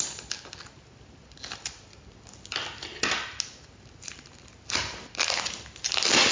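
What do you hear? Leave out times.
Plastic piping bags filled with slime crinkling and rustling as they are handled and squeezed, with slime squishing out of them.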